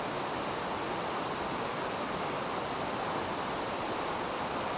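A steady, even rushing hiss, like running water, with a single sharp click near the end.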